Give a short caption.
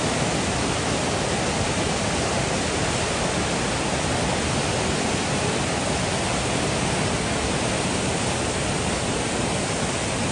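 Whitewater rapids of a river waterfall rushing steadily over rocks, the river running high and fast.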